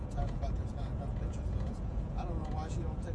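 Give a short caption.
Steady low rumble of engine and road noise heard inside a truck cab at highway speed, with indistinct voices faintly over it.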